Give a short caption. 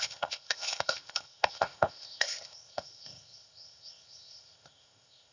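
Wooden pestle pounding and a metal spoon scraping in a clay mortar, a fast run of dull knocks.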